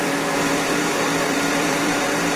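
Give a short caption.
Countertop electric blender switched on.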